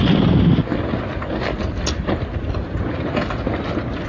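Wind buffeting the microphone aboard a sailboat under sail, cutting off abruptly about a second in to a softer steady rush with scattered light clicks and knocks.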